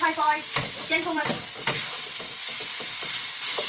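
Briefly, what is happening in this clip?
Food sizzling as it fries in oil in a frying pan, with a utensil stirring it and scraping the pan.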